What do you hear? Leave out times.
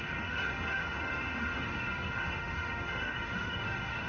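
Light-rail trolley cars rolling over a railroad grade crossing, a steady rumble, with the crossing's warning bells ringing over it.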